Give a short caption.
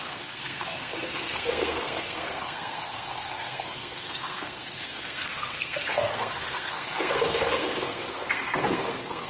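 Water running steadily into a dog-grooming tub as a wet dog is washed and rinsed, with small splashes.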